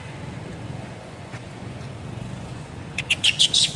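A quick run of short, high-pitched squeals from a baby long-tailed macaque, about eight in a second, starting about three seconds in, over a steady low background rumble.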